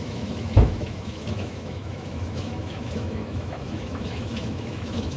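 Water running steadily from a tap into a sink, with a single dull thump about a second in.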